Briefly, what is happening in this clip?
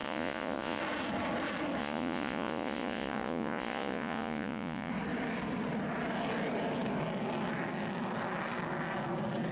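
Belgian Air Force F-16's single jet engine running loud and steady through a slow, gear-down pass and the climb away. Several steady tones sit over the jet noise.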